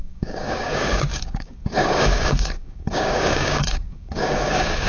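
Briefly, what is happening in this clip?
Kinetic sand being cut and shaved with a knife and a vegetable peeler: a gritty, crumbly scraping. Late on it becomes a quick run of separate slicing strokes with short silent gaps between them.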